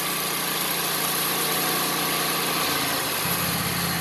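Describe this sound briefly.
Wood-Mizer LT15 portable band sawmill cutting a board off a squared log: its gasoline engine runs steadily under load while the band blade hisses through the wood.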